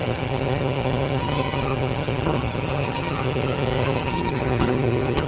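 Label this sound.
goat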